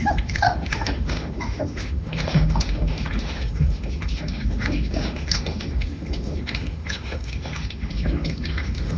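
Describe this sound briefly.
Four-week-old Old English Sheepdog puppies eating from a metal muffin tin: faint, busy smacking and small clicks of mouths on the tin.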